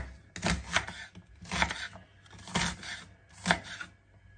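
Kitchen knife chopping an onion on a wooden cutting board: about six cuts at an uneven pace, roughly one a second, each blade knocking onto the board.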